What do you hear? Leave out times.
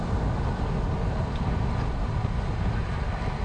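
Steady wind noise buffeting the microphone of a handlebar-mounted camera on a moving road bike, mixed with the bike's tyres rolling on rough tarmac.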